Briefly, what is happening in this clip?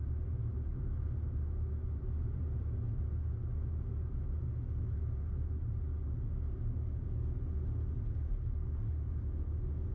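Audi car driving steadily, a constant low rumble of engine and road noise.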